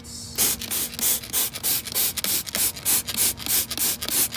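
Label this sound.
spray bottle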